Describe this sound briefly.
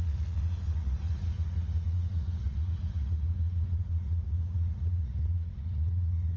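Canadian Pacific diesel freight locomotive's air horn sounding a chord of several tones for a grade crossing as the train approaches.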